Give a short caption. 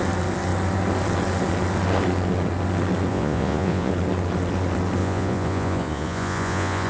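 Cheerson CX-20 quadcopter's electric motors and propellers running steadily, heard up close through its onboard camera.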